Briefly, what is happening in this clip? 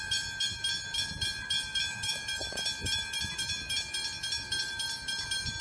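Westinghouse hybrid level-crossing bells ringing steadily in rapid, even strikes, signalling that the crossing is active with its booms down. Occasional low thumps sound underneath.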